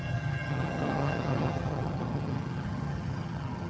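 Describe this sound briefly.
An engine running with a steady low hum.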